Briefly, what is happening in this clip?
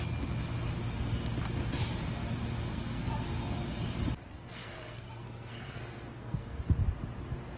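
Keihan electric train.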